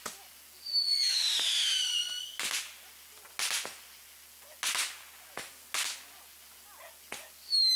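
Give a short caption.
Consumer fireworks going off.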